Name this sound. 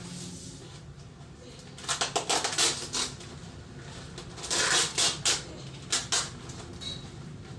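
plastic sack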